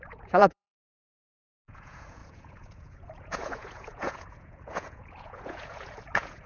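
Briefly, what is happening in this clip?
Shallow water sloshing and splashing, with several sharp knocks and rattles, as a woven bamboo shrimp trap is handled and lifted out of the water. It opens with a brief loud pitched sound.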